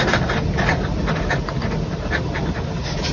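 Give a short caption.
Pen scratching on paper in many short, quick sketching strokes, faint over a low room hum.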